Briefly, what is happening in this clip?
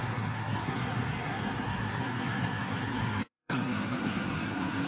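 Heavy diesel engine of a crane truck running steadily.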